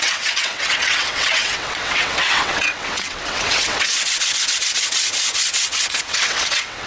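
Surfboard being sanded by hand with a sanding block: rapid back-and-forth rasping strokes, with a brief pause about halfway through and another near the end.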